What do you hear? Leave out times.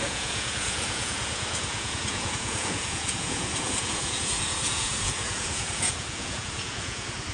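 High-pressure washer lances spraying water against a dump truck's muddy chassis, leaf springs and tyres: a steady hiss of spray.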